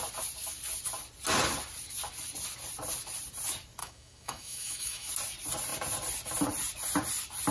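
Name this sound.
rag wiping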